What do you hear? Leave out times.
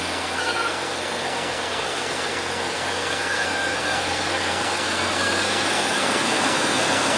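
Diesel multiple-unit trains running: a TransPennine Express unit pulling away with a low engine hum and a faint high whine slowly rising.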